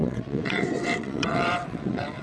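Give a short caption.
Rally car engines held at high revs as cars run a dirt stage.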